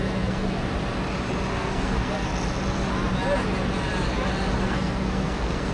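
Electric hair clipper running with a steady buzz as it shaves a head down to stubble, with faint voices in the background.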